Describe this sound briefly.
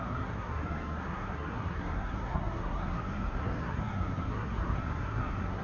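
Road traffic crossing the bridge overhead.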